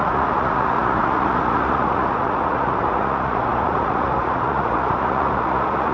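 Steady rush of a forest waterfall and its stream, a loud, even water noise.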